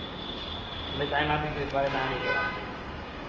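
A voice speaking briefly in the middle, over a steady low hum and a thin, steady high-pitched whine on the lecture recording.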